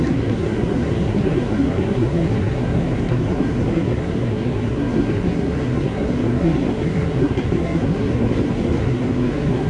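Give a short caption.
Steady low road noise heard from inside a moving car on a freeway: tyre rumble and engine hum, unchanging throughout.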